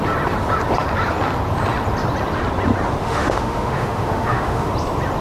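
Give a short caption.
Outdoor ambience under trees, a steady background hiss with a few short bird calls.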